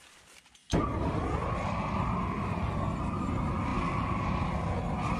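Lincoln Electric Inferno propane roofing torch burning with a loud, steady roar of flame. It starts abruptly about a second in and stops suddenly near the end.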